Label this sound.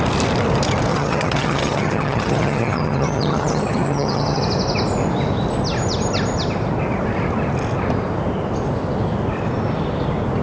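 bird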